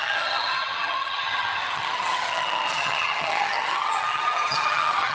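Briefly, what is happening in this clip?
Indoor volleyball game in a gym hall: a steady din of many overlapping voices calling and chattering, with high shoe squeaks on the court and thuds of the ball being played.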